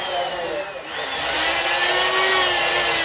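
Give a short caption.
Electric straight die grinder running at high speed, its burr grinding the inside of a small metal sleeve, the whine sagging and rising in pitch as it bites.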